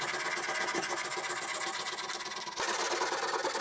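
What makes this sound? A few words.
sandpaper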